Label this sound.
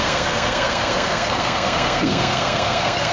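tractor engine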